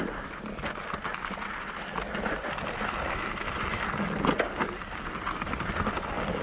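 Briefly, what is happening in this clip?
Cube Stereo Hybrid 160 e-mountain bike riding down a dirt trail: a continuous rumble of tyres over dirt and stones, with frequent clicks and knocks from the bike rattling.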